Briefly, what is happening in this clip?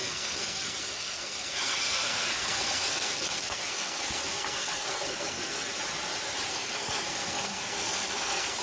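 Mountain stream flowing steadily.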